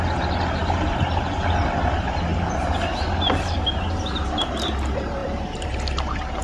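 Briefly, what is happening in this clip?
Rowing boat under way on calm water.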